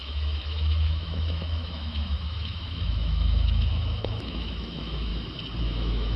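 Low, uneven rumble that swells and fades, with a steady faint hiss above it.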